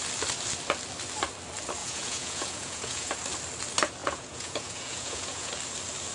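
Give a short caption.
Konnyaku, taro, daikon and burdock strips sizzling in a hot frying pan while a wooden spatula stirs them, with frequent knocks and scrapes of the spatula and food against the pan.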